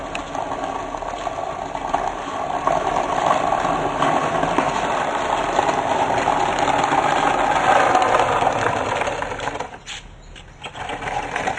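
Small wheels of a homemade wooden board cart rolling over concrete, a steady mechanical run that grows louder as the cart comes closer. It drops away about ten seconds in and picks up again near the end.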